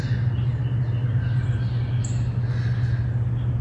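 Steady low hum under a faint, even background noise, with one brief high chirp about two seconds in.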